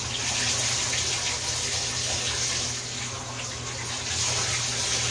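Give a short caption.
Steady rush of running water, with scattered light clicks of wooden puzzle pieces being handled.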